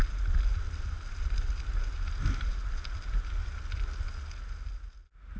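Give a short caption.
Steady wind buffeting the microphone and a rumble of movement along a dirt track behind two running huskies.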